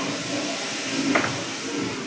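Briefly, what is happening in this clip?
A sudden, loud rushing hiss that sets in at once and holds steady.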